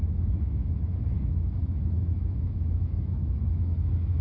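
Interior running noise of a Shinkansen bullet train at speed: a steady, loud low rumble heard from inside the passenger car.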